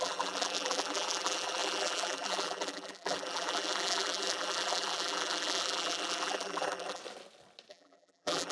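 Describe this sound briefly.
Mr. Coffee frappe maker's built-in blender (model BVMC-FCM-2T) running its automatic blend cycle on coffee brewed over ice, with milk and chocolate sauce, for a mocha frappe.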